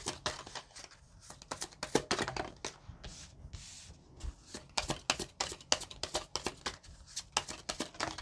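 A deck of cards being shuffled by hand: a fast, uneven run of crisp papery snaps and slaps, easing off briefly a couple of times.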